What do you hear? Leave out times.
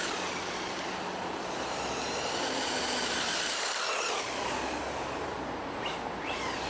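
FTX Vantage 1:10 brushless RC buggy's 540-size brushless motor whining as it drives, the high whine climbing and falling in pitch with the throttle.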